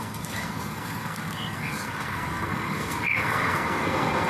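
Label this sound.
bird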